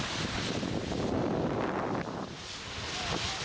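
Wind buffeting the microphone with a steady rushing hiss while gliding down a snowy ski slope. It swells to its loudest about one and a half seconds in and then eases off slightly.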